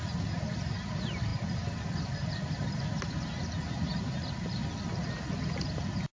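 Outdoor background noise: a steady low rumble with faint high chirps scattered through it and a single sharp click about three seconds in. The sound cuts out briefly near the end.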